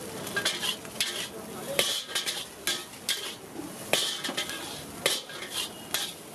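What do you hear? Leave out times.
Steel spatula scraping and clanking against a large iron wok as fried rice is stir-fried and tossed, in quick irregular strokes, with frying sizzle underneath.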